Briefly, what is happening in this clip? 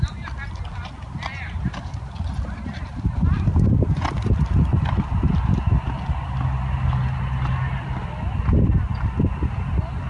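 Pony's hoofbeats at canter on a sand arena, a steady run of muffled strikes with a few louder thumps, over a low rumble and indistinct voices.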